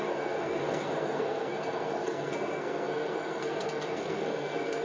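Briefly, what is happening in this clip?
Upright vacuum cleaner running on suction alone, its brush roll and belt removed: a steady motor hum with a high whine, and a few sharp clicks as popcorn pieces are sucked in.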